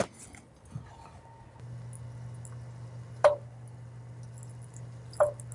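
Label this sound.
pot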